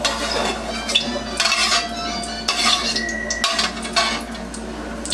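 Metal cookware clattering: a metal spatula and ladle knocking and scraping against a steel wok, with clinks from an aluminium pot lid, in scattered irregular strikes.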